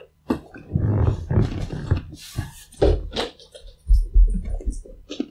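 Rustling, a few sharp clicks and some low thumps, irregular and fairly quiet: handling and movement noises close to the microphone as a person shifts and settles back in a leather armchair.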